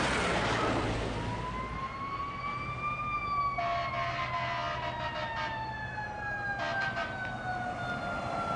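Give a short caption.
Fire engine sirens on a code-3 response.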